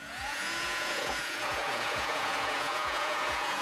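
Cordless drill with a hole saw cutting a round hole through the thin wooden back of a small craft box. The motor whine rises as it spins up, then from about a second and a half in a loud, steady grinding as the saw cuts into the wood.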